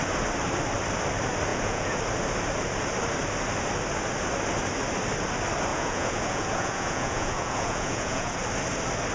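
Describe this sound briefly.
Water from an indoor sheet-wave surf machine rushing steadily up its ride surface, a constant even roar of spraying water.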